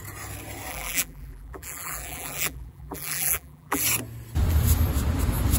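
Steel scraper shaving along a wooden hammer handle, several scraping strokes with short pauses between them, smoothing the handle's rough, dry spots. About two-thirds of the way through, a louder steady low rumbling noise takes over.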